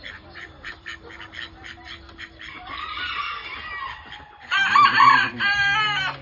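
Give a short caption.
Chickens clucking.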